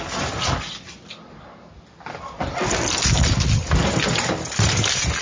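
Footsteps on a bare floor with a clinking, jingling rattle from a person walking and handling the phone, starting about halfway through after a moment of near quiet.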